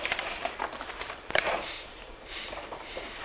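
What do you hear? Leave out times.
Chimney inspection camera scraping and knocking against the flue-tile walls as it moves down the flue, in irregular bursts of rubbing and sharp knocks, with a boxed-in, hollow quality from the inside of the flue.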